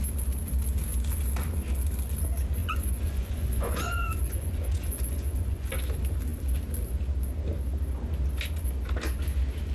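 A pet's two short, high calls, about three and four seconds in, over a steady low rumble with a few faint clicks.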